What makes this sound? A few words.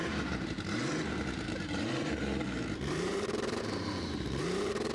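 race car engine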